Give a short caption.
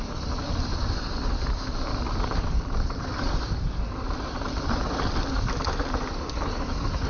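Full-suspension mountain bike (Calibre Triple B) ridden fast down a dry dirt trail: knobbly tyres rolling on the dirt and heavy wind buffeting on the microphone, with scattered clicks and rattles from the bike over the bumps.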